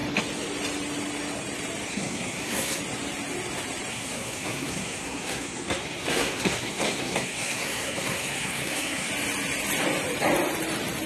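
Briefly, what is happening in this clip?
Hammering at a construction site: irregular knocks and strikes, often in quick clusters, over a steady machine hum.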